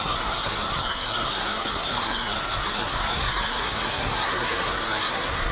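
Steady rushing of water from the course's artificial waterfall, a constant loud wash with no breaks.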